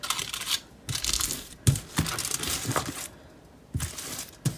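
Aluminium foil crinkling in about four bursts as hands fold it down over a cardboard collagraph plate and smooth it flat.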